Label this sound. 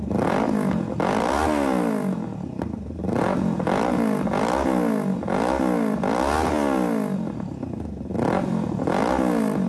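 motorcycle exhaust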